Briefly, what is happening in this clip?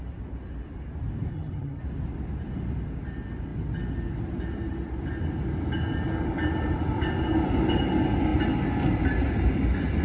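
Brightline passenger train, a Siemens Charger diesel-electric locomotive with its coaches, passing at a grade crossing.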